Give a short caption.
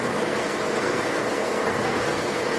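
Clausing metal lathe running steadily with the carriage power feed engaged, a constant machine hum and whine.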